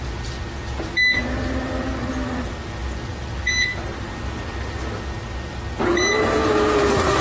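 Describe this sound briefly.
Robot vacuum cleaner beeping.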